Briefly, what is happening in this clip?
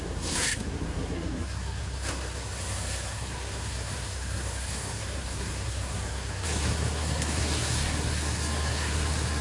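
Avant compact loader's engine running steadily at idle, its note stepping up and down in speed several times as the mixer attachment works. A few short scrapes and rattles of a shovel and dry mix going into the concrete mixer drum.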